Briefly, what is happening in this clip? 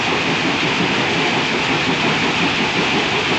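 Jaw crusher crushing stone fed by a vibrating pan feeder: a loud, steady clatter of rock and machinery.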